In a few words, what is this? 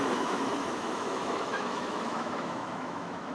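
roller coaster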